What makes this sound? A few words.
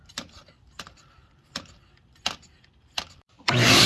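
vacuum pump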